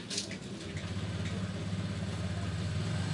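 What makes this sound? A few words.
engine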